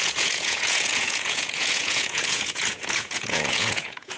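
Plastic mailer bag crinkling and rustling as a hand rummages inside it and pulls the contents out. The crinkling dies away about four seconds in.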